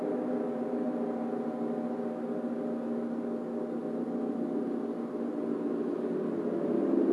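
Large suspended gongs played with mallets, ringing on in a sustained wash of many overlapping steady tones that grows louder near the end.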